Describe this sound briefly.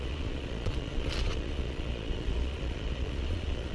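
Steady low rumble and hiss of background noise.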